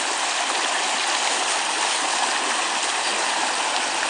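Shallow stream running across a dirt-track ford: a steady rush of flowing water.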